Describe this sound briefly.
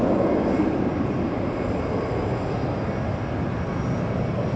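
Jet airliner engines running on the runway: a loud, steady rumbling noise.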